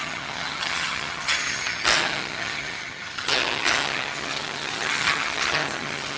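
Ice hockey play: several sharp bangs against the rink boards, the loudest about two seconds in, over steady rink noise.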